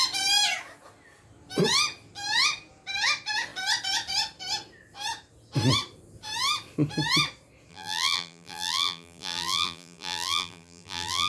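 Juvenile Australian magpie begging to be fed: a short rising squawk repeated over and over, about twice a second. A few dull knocks sound beneath the calls.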